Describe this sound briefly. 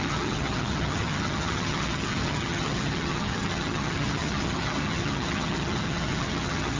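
Steady rushing background noise with a faint low hum beneath it, even and unchanging in level.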